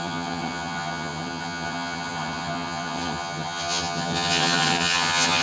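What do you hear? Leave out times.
Flatbed tow truck's hydraulic bed system whining steadily as the tilted bed is lowered back level onto the truck, its pitch shifting a few times.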